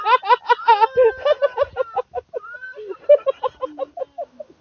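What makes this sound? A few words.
laughter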